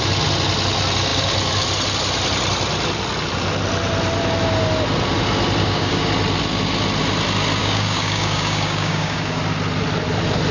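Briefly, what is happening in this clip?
Vintage farm tractor engines, among them a red Massey Ferguson, running steadily as a procession of tractors drives past one after another; the sound swells several times as each one passes close.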